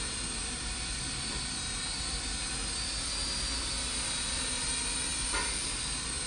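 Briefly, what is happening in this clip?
Small toy quadcopter (Nova drone) flying, its four propellers giving a steady whirring hiss with a faint, wavering high motor whine.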